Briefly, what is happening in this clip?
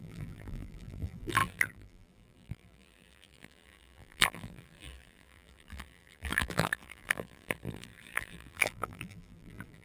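Muffled underwater sound heard through a GoPro's waterproof housing.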